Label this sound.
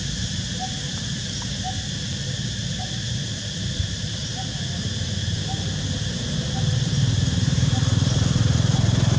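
insect chorus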